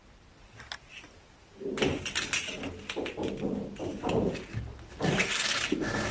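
Hands handling thin cord and wooden slats on a covered table: irregular rustling and scraping that starts about one and a half seconds in and is loudest near the end, after a faint click about half a second in.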